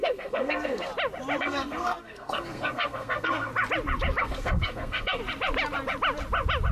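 A flock of birds calling, with many short, rapid calls overlapping throughout. A low rumble comes in around the middle and again near the end.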